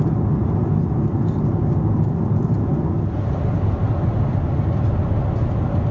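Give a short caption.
Steady low cabin noise of a Boeing 747-8 airliner in flight, jet engines and airflow heard from inside the cabin. Its brightness changes abruptly a few times.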